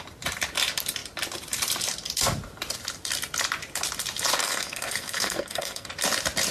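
Clear plastic blister packaging crinkling and crackling as it is handled and worked loose from around an action figure, with one sharper crack about two and a half seconds in.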